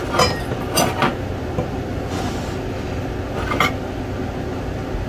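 A spoon and glass dishes clinking: four sharp clinks, two of them in quick succession about half a second in and another about three and a half seconds in, over a steady low hum.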